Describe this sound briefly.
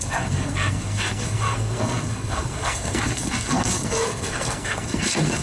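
A dog panting in short, irregular breaths.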